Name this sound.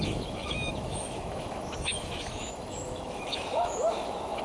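wind, birds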